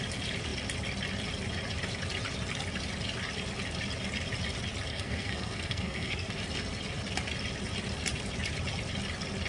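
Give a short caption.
Knife slicing a red bell pepper on a wooden cutting board.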